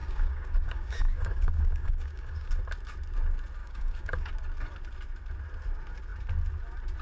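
Fire truck engine running steadily, with short knocks and clatter as rolled hoses and metal couplings are pulled from a side compartment.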